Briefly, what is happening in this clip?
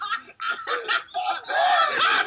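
People laughing hard in quick repeated bursts, mixed with the retching and gagging of someone vomiting up milk.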